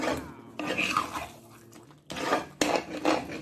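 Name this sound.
spatula stirring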